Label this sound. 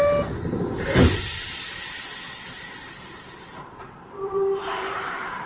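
train doors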